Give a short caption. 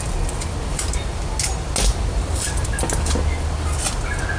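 Hands handling craft tools on a cutting mat: scattered light clicks and taps from the scissors, box cutter and tape roll.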